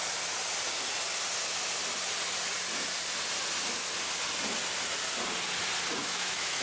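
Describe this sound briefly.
Steam locomotive 60163 Tornado, a Peppercorn A1 4-6-2, venting steam with a loud, steady hiss.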